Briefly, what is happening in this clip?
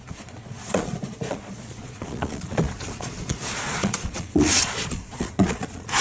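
Unboxing handling noise: a non-woven fabric dust cover rustling as it is pulled and lifted off a suitcase.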